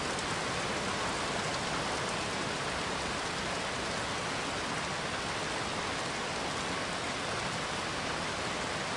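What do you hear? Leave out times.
Steady heavy rain from a rain-and-thunder field recording, a dense even hiss throughout.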